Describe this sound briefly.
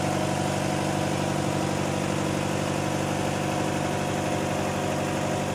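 Mitsubishi 4D-series four-cylinder diesel engine running steadily, driving the dynamo that powers the boat's fishing lamps.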